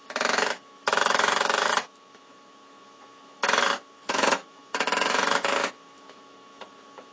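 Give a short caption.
Several short runs of loud, rapid clattering taps from dent-repair tools working an aluminium car bonnet, in three groups.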